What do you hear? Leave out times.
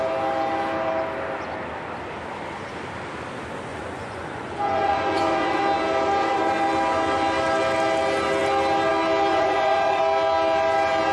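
Air horn of a Ferromex GE Super 7-MP diesel locomotive, leading the train, sounding a steady chord in three blasts.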